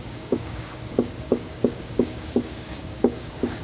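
Chalk writing on a blackboard: a series of about eight short taps and strokes, a few each second, in a quiet room.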